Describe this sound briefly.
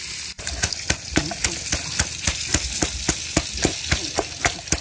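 Wooden pestle pounding chilies in a stone mortar.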